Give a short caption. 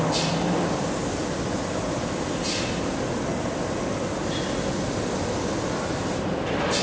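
Steady loud noise of a paint spray booth's extraction and factory machinery.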